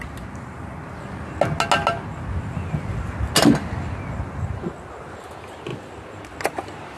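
A metal food can knocked against the rim of a cast iron dutch oven while it is emptied: four quick ringing taps about one and a half seconds in, then one louder, deeper knock about three and a half seconds in, with a single lighter click near the end.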